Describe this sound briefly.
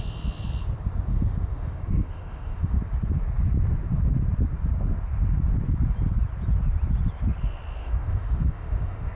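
Low, uneven rumble of wind and water on the microphone.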